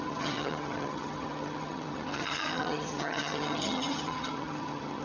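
Dishes and cutlery clinking and clattering in a few short bursts, about half a second in and again around two to three seconds in, over a steady low hum.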